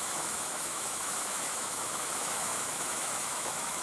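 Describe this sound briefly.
Steady rushing background noise with no distinct sounds standing out.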